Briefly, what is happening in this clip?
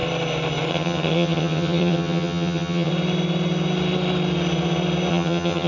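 Propellers and brushless motors of an F450 quadcopter spinning up for takeoff.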